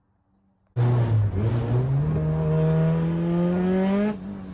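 Turbocharged Honda B18 engine in a Civic EG coupe, heard from inside the cabin, pulling hard under acceleration from about a second in, its revs climbing steadily. About four seconds in the revs drop and fall away as the driver shifts up. The clip was filmed while a loose wastegate collar was causing boost spikes.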